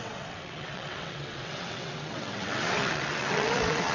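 Toyota Land Cruiser SUV driving through deep mud, its engine note rising and falling as the throttle is worked. From about three seconds in the engine revs higher and grows louder, with a rush of tyre and mud noise, as the vehicle comes close.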